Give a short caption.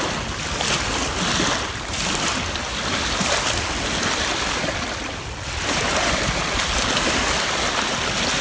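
Small wind-driven waves washing onto a gravel lakeshore, with steady wind and gusts buffeting the microphone.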